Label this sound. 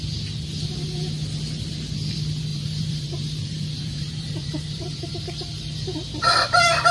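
rooster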